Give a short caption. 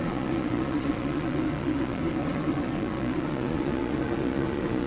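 Dust extractor's fan running, a steady machinery drone with a held hum tone throughout.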